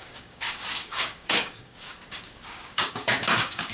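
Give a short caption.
Workshop handling sounds just after a hand-saw cut: a crosscut hand saw set aside, a bar clamp handled and the sawn board moved. They come as scattered knocks, clicks and wood rubbing.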